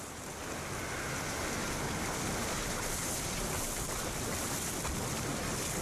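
Shallow surf washing and sloshing over sand close to the microphone, with wind buffeting the mic, steady throughout.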